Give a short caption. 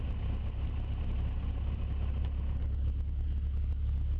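Single-engine light aircraft's piston engine and propeller running at low power, a steady drone heard from inside the cockpit.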